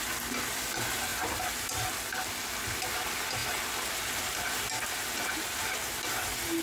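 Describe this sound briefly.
Thin strips of pork sizzling in oil in a nonstick frying pan while being stirred with chopsticks, with small clicks and scrapes of the sticks against the pan.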